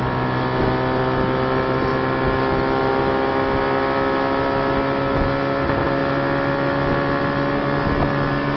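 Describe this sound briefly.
Tuk tuk's small engine pulling steadily, its note slowly rising as it gathers speed.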